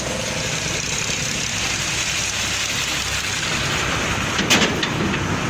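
Steady street noise with road traffic running throughout, and one brief sharp clack a little under five seconds in.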